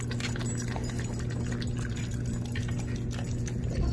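A dog licking and eating pumpkin purée off a plate, with a run of small wet clicks and smacks. A single dull thump comes near the end.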